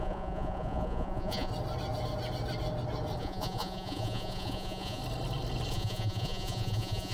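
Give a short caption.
A gas wok burner runs with a steady low rumble.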